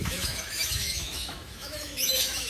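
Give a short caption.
Lovebirds in hanging contest cages chirping and trilling in several bursts of rapid, high-pitched twittering, over people's voices in the background.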